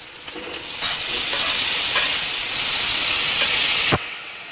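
Onions, garlic and ginger sizzling in hot oil in a metal frying pan. The sizzle grows louder about half a second in as chopped tomatoes go into the oil, with a few light knocks. Near the end it drops off abruptly to a quieter sizzle.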